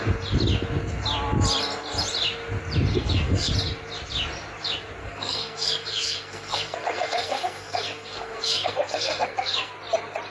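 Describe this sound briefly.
Chickens in a flock clucking softly, in short runs, while quick high chirps go on throughout.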